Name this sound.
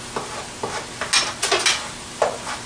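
sculpting tool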